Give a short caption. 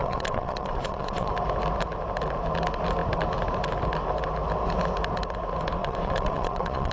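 Steady wind rush and road rumble picked up by a bicycle-mounted action camera riding on asphalt, with many small knocks and rattles from the road surface.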